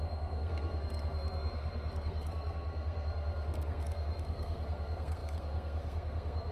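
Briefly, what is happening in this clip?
Renfe class 333.3 diesel locomotive's EMD two-stroke V16 engine running with a deep, fast, steady throb as it hauls a train slowly past, with a thin steady high whine above it.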